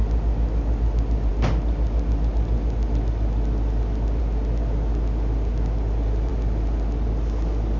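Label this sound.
low hum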